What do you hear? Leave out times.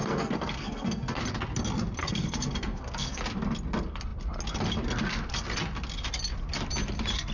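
Steel transport chain clanking and a ratchet load binder being cranked to pull the chain tight, a dense run of metallic clicks and rattles.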